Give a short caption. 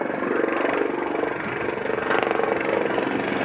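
Mil Mi-24 Hind helicopter flying past in a display: loud, continuous rotor and twin turboshaft engine noise with steady whining tones running through it.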